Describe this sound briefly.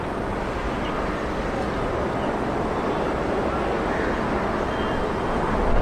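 Distant jet airliner on its landing rollout.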